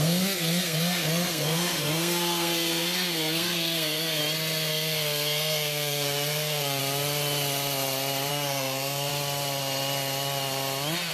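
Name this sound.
chainsaw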